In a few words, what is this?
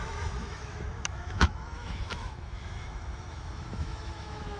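drone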